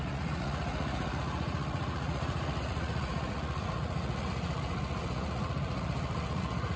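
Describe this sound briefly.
Rima RS31G bandsaw mill's Kohler gasoline engine running steadily while the band blade cuts a 2-inch slab off a maple log.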